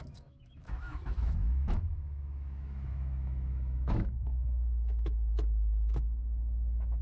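Car engine started with the key: it catches about a second in and settles into a steady idle. A few sharp clicks and knocks come from inside the cabin over the idle.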